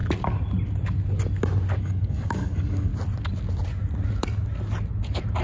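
A pickleball rally: paddles striking the hard plastic ball, four sharp hits at uneven intervals, with a few fainter taps between them.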